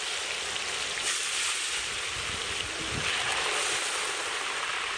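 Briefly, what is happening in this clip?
Raw banana pieces deep-frying in a large iron kadai of hot oil: a steady, loud sizzle of froth and bubbles from the moisture boiling off the fresh pieces.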